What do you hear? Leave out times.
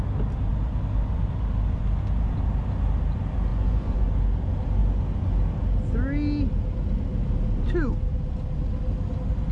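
Semi truck's diesel engine running at low speed, heard from inside the cab as a steady low rumble while the rig is maneuvered.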